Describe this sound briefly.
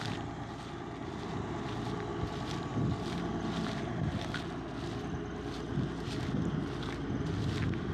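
Claas Lexion 460 combine harvester running, with a loud steady whine over its engine noise.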